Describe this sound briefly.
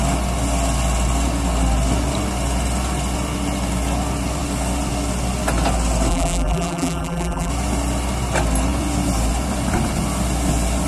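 Doosan DX140W wheeled excavator's diesel engine running steadily while the machine digs, its pitch shifting a little as the hydraulics work. A few short knocks sound over it.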